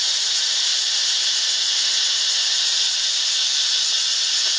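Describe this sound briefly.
A steady, high-pitched chorus of insects buzzing without a break, loud and unchanging throughout.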